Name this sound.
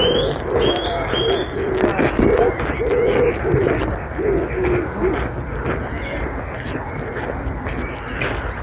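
pigeon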